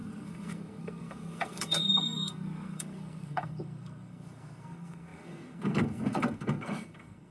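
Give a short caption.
Maruti Suzuki Omni van being started.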